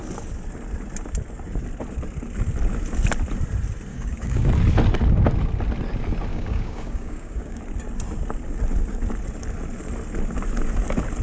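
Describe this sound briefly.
Wind buffeting the camera microphone, with the rattle and knocks of an electric mountain bike rolling over rocky singletrack.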